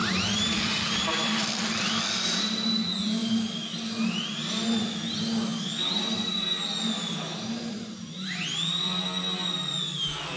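Electric motor and propeller of a 33-inch Wicked Slick foam 3D aerobatic model plane whining, the pitch sweeping up and down as the throttle is worked. It drops away briefly about seven and a half seconds in, then climbs back to a high steady whine.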